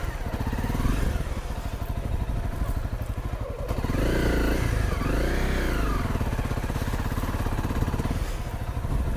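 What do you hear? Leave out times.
Honda CRF250L's single-cylinder four-stroke engine revving up and falling back again and again as the dual-sport bike is ridden slowly through mud.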